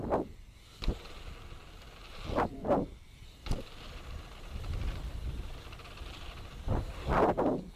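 Wind rushing over the microphone in repeated surges and a BMX bike's tyres rumbling over a dirt trail on a fast run, with two sharp clacks from the bike, about a second in and about three and a half seconds in.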